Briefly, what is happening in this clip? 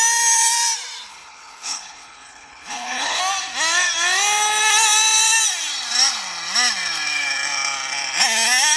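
Carson Specter 1:8-scale nitro RC car's small two-stroke glow engine revving high and falling back again and again as it is driven, with pitch dips on each let-off.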